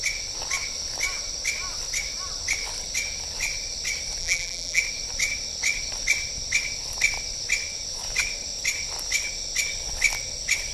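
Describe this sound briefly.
Insects in summer undergrowth: a steady high buzz.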